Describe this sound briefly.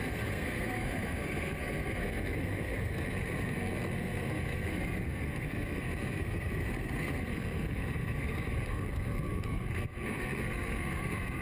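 2007 Ducati Monster S4RS's 998 cc L-twin with Termignoni exhausts running under way, with wind noise on the microphone.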